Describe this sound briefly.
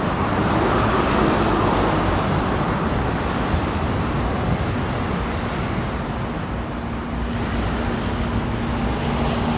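Rushing water of a passing container ship's bow wave and wash.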